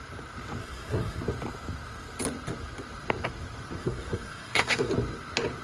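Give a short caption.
Pot of beef trotters in spiced water boiling hard on high heat, with bubbling and small irregular pops.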